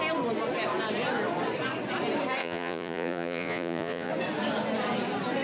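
Indistinct chatter of several people talking at once in a busy restaurant dining room.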